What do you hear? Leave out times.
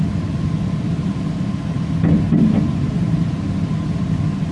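Distant fireworks shells bursting as dull booms, about five in all.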